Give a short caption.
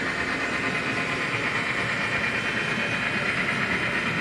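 N scale model train running on track: an Atlas GP39-RN diesel locomotive pulling passenger cars, with a steady whir from its small motor, gearing and wheels on the rails.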